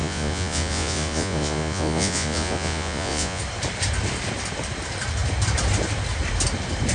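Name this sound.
freight train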